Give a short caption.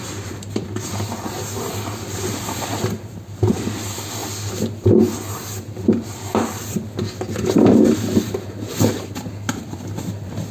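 Plastic food containers and their lids being wiped and handled, with scattered knocks and clatters as they are set on a glass fridge shelf.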